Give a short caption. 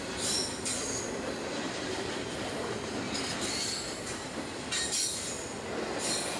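Double-stack intermodal freight train's well cars rolling past close by: a steady rumble and rattle of steel wheels on the rails, with short high-pitched wheel squeals coming and going throughout.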